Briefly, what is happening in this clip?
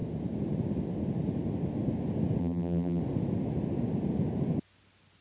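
Bass-band noise test signal (100 to 300 Hz) from a Dolby Stereo theatre's center loudspeaker, used to check speakers and power amplifiers: rattling or fuzzy sound would point to a damaged speaker, and clicks or dropouts to a weak amplifier.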